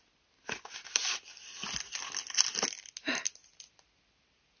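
Paper and tissue paper crinkling and rustling in the hands as a small jewellery packet is unwrapped, in uneven bursts that stop about a second before the end.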